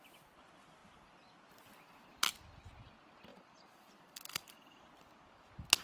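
Three sharp clicks or knocks, the middle one a quick rattling cluster and the last the loudest, over faint steady outdoor background noise; a short, fast bird trill sounds at the very start.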